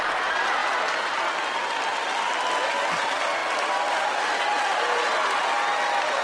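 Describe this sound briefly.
A large audience applauding steadily, with faint voices mixed in.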